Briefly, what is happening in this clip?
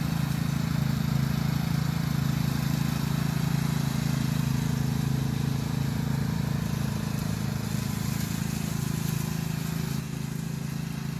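Cub Cadet CC30H rear-engine riding mower running steadily under load while mowing and bagging leaves.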